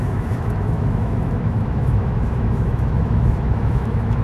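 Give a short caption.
Steady low rumble of a car driving at road speed, engine and tyre noise heard from inside the cabin.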